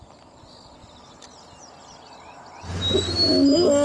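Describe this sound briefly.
Male African lion roaring as it walks.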